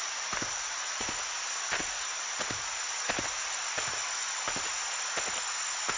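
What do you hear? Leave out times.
Steady chirring of crickets as a background ambience.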